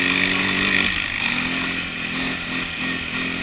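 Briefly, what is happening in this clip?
ATV (quad bike) engine running while being ridden, heard up close from the machine. Its pitch rises and falls several times as the throttle is opened and eased off.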